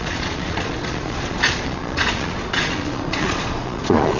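Footsteps of two people walking on a concrete walkway, short scuffing steps roughly every half second, with a louder knock about four seconds in.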